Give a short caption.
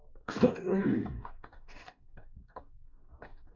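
Hands handling trading-card boxes and foil card packs: a cardboard box flap is opened, packs are slid out and stacked, giving scattered clicks, taps and short crinkles.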